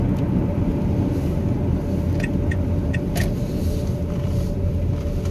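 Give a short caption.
A car driving at road speed: steady engine and tyre noise.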